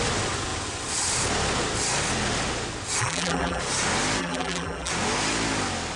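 Ford 400 V8 with a retrofitted GM HEI distributor, revved by hand at the carburetor several times, the pitch rising and falling with each rev. The blips test how it pulls as the ignition timing is being set.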